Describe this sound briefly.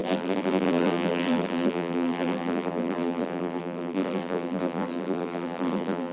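Fireworks going off in a dense barrage: a continuous crackling and popping of many bursts at once, with no pause.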